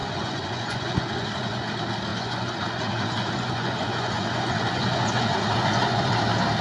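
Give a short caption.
Compact rice combine harvester running steadily while cutting rice, its engine and threshing machinery making a continuous mechanical drone over a constant low hum.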